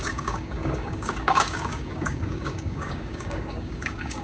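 Metal ladle stirring pancake batter in a glass bowl, with faint scattered clicks and taps of the ladle against the glass, the clearest about one and a half seconds in.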